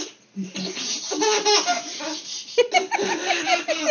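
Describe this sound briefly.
Baby laughing in repeated bursts of giggles and belly laughs, tickled by a cat licking its bare toes.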